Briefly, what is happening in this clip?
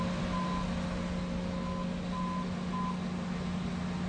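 Case IH Axial-Flow 7010 combine with its 9.0-litre engine running close by: a loud, even rush of machinery with steady whines.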